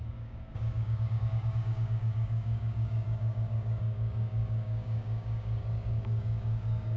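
A motor running steadily with a low drone that throbs evenly several times a second, growing louder about half a second in.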